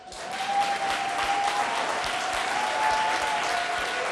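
Audience applause, building up about a third of a second in and then holding steady, with a thin held tone running through it.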